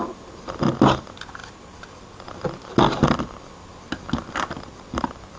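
Handling noise of an airsoft 1911 pistol being moved and set down on a table: scattered clicks and knocks, the loudest a cluster about two and a half seconds in.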